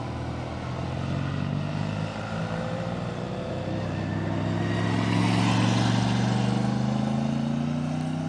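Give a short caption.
Motorcycle engine climbing through hairpin bends, its revs rising and dropping with the gear changes.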